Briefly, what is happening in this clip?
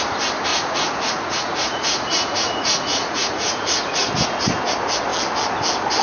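Pileated woodpecker nestlings begging in the nest cavity.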